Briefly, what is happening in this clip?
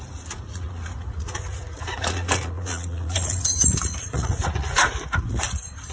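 Metal tools and parts clinking and rattling by hand in a car's engine bay, with scattered light knocks.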